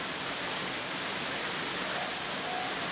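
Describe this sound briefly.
Steady rushing and splashing of a small waterfall falling over rocks.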